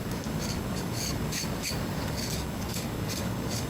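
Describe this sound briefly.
A handheld file rasping over dry, flaking psoriasis scales on the skin of the leg, stroke after stroke.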